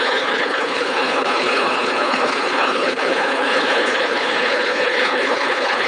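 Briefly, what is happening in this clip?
Radio-controlled model construction machines running.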